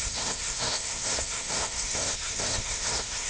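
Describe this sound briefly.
High-pressure washer spraying water against a steel tanker trailer: a steady, strong hiss over a low hum.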